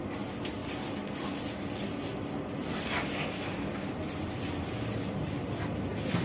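Steady low background hum with faint scattered rustles and ticks; a low rumble swells near the end.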